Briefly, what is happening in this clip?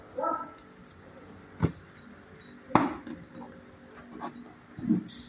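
Dogs barking in irregular bursts in a shelter kennel.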